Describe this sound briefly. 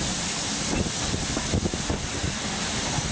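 Wind buffeting a microphone held out of a carriage window, over the steady running noise of a train hauled by an LMS Black Five 4-6-0 steam locomotive.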